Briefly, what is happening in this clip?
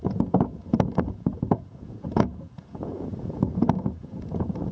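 Wind buffeting the microphone with a fluctuating rumble, broken by frequent sharp clicks and knocks from the camera pole being handled and moved.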